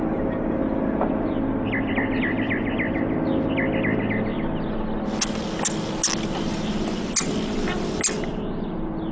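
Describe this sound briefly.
Hamster sounds.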